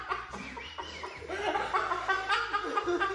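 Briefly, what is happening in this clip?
Several people laughing hard together in overlapping, irregular bursts.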